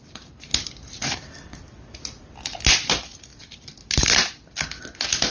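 The printed outer wrapper of a LOL Surprise capsule ball being picked open with a pen tip and fingers: short, irregular scratches, crinkles and tears, the longest tear about four seconds in.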